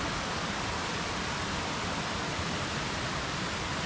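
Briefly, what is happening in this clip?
Waterfall rushing with a steady, loud hiss of falling water.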